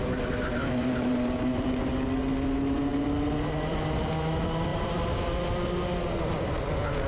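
Two-stroke racing kart engine running at race pace, its pitch falling as it lifts off and climbing again under acceleration, several times over.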